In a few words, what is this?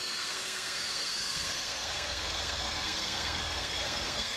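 chop saw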